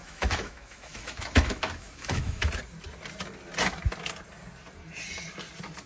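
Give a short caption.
Footsteps going down a staircase.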